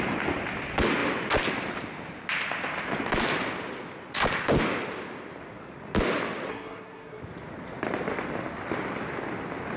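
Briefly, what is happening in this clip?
Aerial fireworks exploding overhead: a string of loud, sharp bangs with crackling in between.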